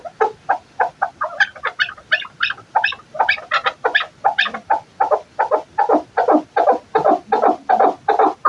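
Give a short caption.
Chukar partridge calling.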